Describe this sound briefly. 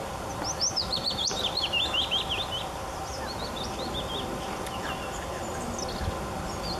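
A songbird sings three short songs, each a quick series of notes falling in pitch; the first is the loudest. Under them runs a steady, even hum of outdoor background noise.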